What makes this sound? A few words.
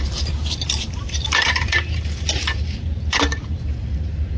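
metal hardware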